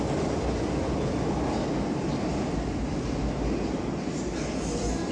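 Rumble of an MTR M-Train metro train pulling away into the tunnel, a steady low rumble that slowly fades.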